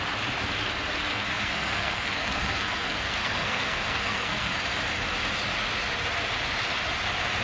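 Model train with a BLS electric locomotive and passenger coaches running on a layout's track: a steady rolling hiss that does not change.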